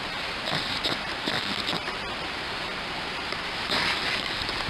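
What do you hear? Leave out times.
Handling noise as a fish is skewered by hand on a green stick.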